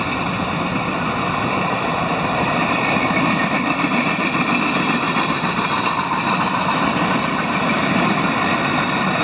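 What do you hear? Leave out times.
Freight cars of a long mixed manifest train rolling past at speed: the steady, continuous noise of steel wheels running on the rails.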